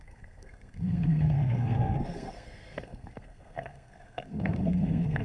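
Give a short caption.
Scuba regulator breathing underwater.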